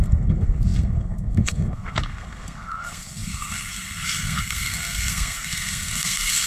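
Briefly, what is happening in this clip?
Wood campfire crackling and popping over a low rumble.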